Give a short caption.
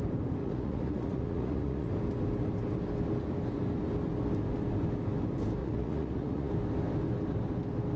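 Steady cabin noise inside an Airbus A320 descending to land: the low roar of the engines and airflow heard from a seat over the wing, with a constant hum running through it.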